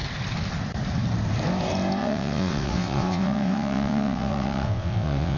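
A Ford Escort Mk2 rally car's engine revving hard on a gravel forest stage. The engine note climbs and shifts through the revs, then falls back about four and a half seconds in.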